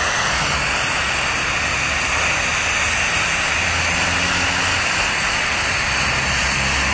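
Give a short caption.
Steady hiss of a hose spray nozzle sending a fine mist of water over plant trays.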